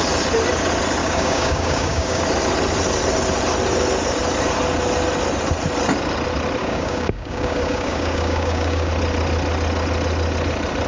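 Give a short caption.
Tractor diesel engine running steadily at a low, even pitch, close to the cab.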